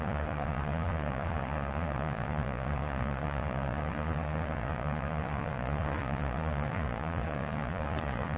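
Steady rushing roar of water pouring down Oroville Dam's overflowing spillway, an even rumble with no changes.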